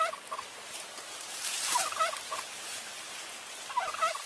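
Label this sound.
animal call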